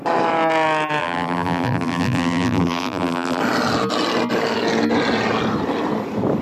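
Stunt biplane's engine sweeping past loudly, its pitch falling steadily as it goes by. Then the steady roar of a 38-foot Fountain center console's bank of outboard motors running at speed.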